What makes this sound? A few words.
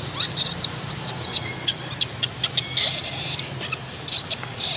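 macaque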